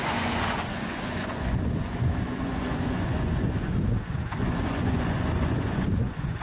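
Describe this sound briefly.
A van's engine running as it drives along a road, with tyre and road noise.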